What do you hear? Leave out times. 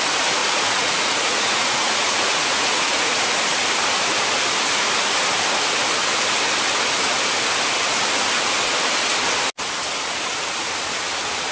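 Steady rain falling on foliage, an even hiss.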